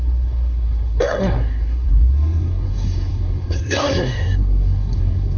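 A man coughs twice, briefly, about a second in and again near four seconds, the second louder. Under the coughs is the steady low drone of the Jeep Wrangler's engine running, heard from inside the cab.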